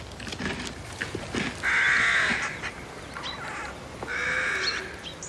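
A bird giving harsh, crow-like caws: a loud call about one and a half seconds in, then two shorter calls in the second half.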